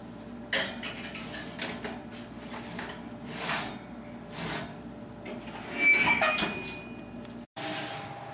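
Wall oven being opened and a foil-lined metal baking sheet of vegetables slid onto the oven rack: a series of scrapes and clatters of metal on metal. The loudest clank, with a brief metallic ring, comes about six seconds in.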